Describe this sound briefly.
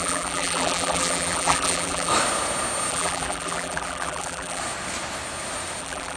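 Freight train tank cars rolling by on jointed siding rail, wheels clicking over the rail joints with a thin wheel squeal at times. The noise fades slowly as the cars move away.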